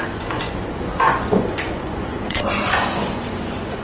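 A few light knocks and a short ringing clink of objects handled on a bedside table, then one sharp click about two and a half seconds in, the loudest sound: a table lamp being switched off.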